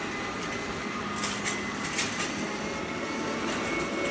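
Steady mechanical hum and rumble of machinery, with a faint high steady tone and a few light clicks about one and a half to two seconds in.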